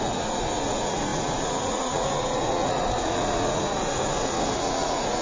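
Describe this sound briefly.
Loud, steady, dense rushing noise with no clear pitch or beat, from heavily processed audio effects.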